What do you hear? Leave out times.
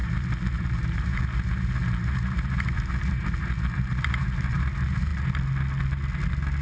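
A vehicle engine running steadily at speed.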